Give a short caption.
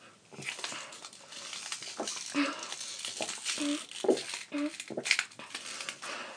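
Thin plastic water bottle crinkling and crackling as it is squeezed and crushed in the hands while being drunk from, in quick irregular crackles, with a few short low throat sounds in between.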